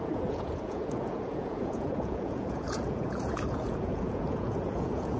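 Shallow river running over stones: a steady rush of water, with a few faint ticks over it.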